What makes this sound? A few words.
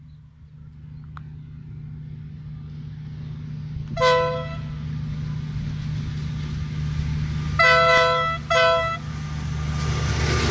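freight train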